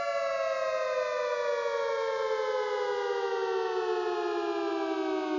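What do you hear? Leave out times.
Federal Signal 2T22 dual-tone outdoor warning siren sounding its noon blast.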